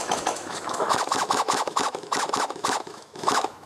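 Airsoft guns firing. A quick string of sharp pops at first, then steadier pops about four a second, thinning to a couple of louder single pops near the end.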